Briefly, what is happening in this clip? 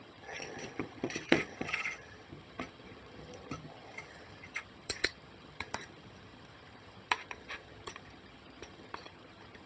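Cutting pliers snipping down the steel staples that stick up from a wooden rat trap: a series of sharp metallic clicks and snips.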